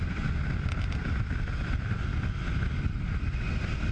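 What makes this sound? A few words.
motorcycle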